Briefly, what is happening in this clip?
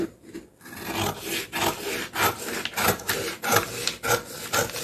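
Scissors cutting through stiff brown kraft pattern paper: a long run of quick snips and crisp paper rustle, pausing briefly several times as the blades are repositioned along the line.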